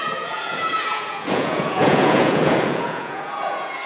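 A heavy thud on a wrestling ring's canvas about one and a half seconds in, its sound filling a large hall, amid the shouting voices of spectators.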